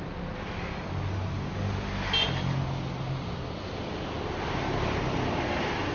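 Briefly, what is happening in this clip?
Road traffic: a steady low rumble with several vehicles passing one after another.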